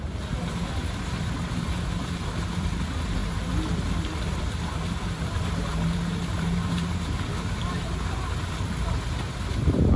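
Fountain jets splashing into a stone basin: a steady rush of falling water, with a faint low hum underneath.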